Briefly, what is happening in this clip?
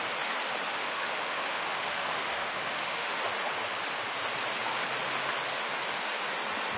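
Shallow, rocky creek running fast over stones and a riffle: a steady, even rush of water.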